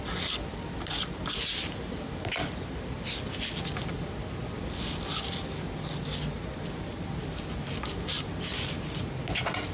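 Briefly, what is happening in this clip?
A metal spatula spreading and scraping white filler putty across a small metal part, in short scratchy strokes with a few light clicks of the blade against the metal.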